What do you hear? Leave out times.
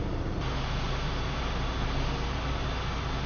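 A sleeper coach driving on a highway, heard from inside the front cabin.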